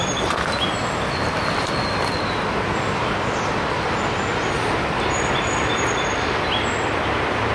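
Outdoor ambience by a flooded river: a steady rushing noise with a few faint, high, short bird calls and a couple of light clicks. A low steady hum comes in near the end.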